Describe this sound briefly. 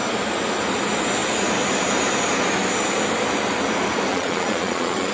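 Hoover TurboScrub carpet washer running steadily as it shampoos a rug, a continuous whooshing suction-motor noise.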